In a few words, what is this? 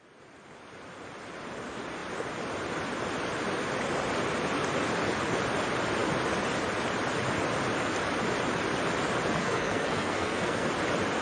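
water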